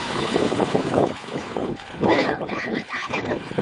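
A child's high-pitched excited voice, squealing and calling out twice about halfway through, over a steady rough noise.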